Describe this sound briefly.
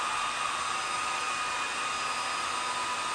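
Handheld hair dryer running steadily on high, a rush of air with a steady whine from its motor.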